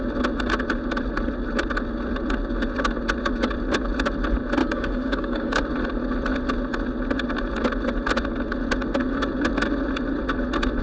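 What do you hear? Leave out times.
A bicycle rolling along a paved trail, heard from a camera mounted on the bike: steady rumble and road noise with frequent sharp, irregular clicks and rattles from the bike and its mount.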